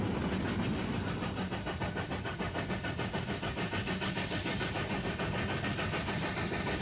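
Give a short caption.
Steam train running.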